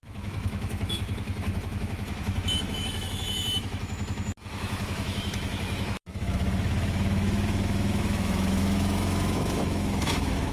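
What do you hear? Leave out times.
Auto-rickshaw engine running steadily while driving, heard from inside the open cabin along with road noise.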